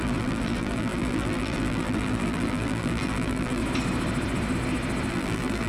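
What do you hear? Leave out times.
TGM4 diesel-hydraulic shunting locomotive's diesel engine running as it moves slowly along the track.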